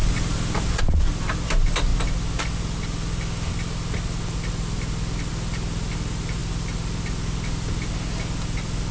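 Regular tick-tock of a small solar-powered 'coffee man' novelty figure, over the steady low hum of a Befano electric milk frother running. Two thumps about a second and a half and one and a half seconds in.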